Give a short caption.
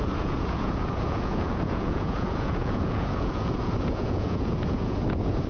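Steady wind buffeting a microphone mounted on the cab roof of a moving MAN LE 280 B 4x4 truck, over the low, even drone of the truck running along a gravel road.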